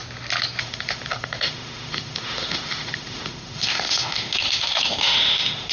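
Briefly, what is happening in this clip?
Plastic Silver Surfer action figure and its surfboard being handled.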